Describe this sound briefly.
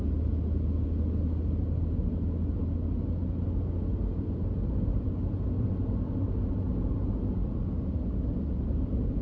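Steady road noise of a moving car heard from inside the cabin: a low rumble of tyres and engine.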